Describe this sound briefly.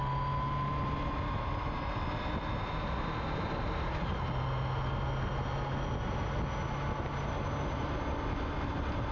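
Riding at speed on a 2005 Yamaha FJR1300: wind rushing over the microphone over the inline-four engine running steadily.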